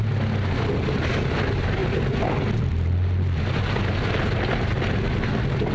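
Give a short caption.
RNLI rigid inflatable lifeboat's outboard engines running steadily while manoeuvring, with wind buffeting the microphone.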